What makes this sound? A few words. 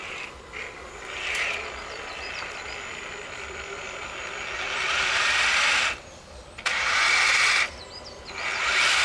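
RC car motor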